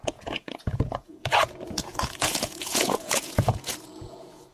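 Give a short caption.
Clear cellophane wrapper on a trading card pack crinkling and tearing as it is pulled off, with sharp clicks and taps as the cards are handled.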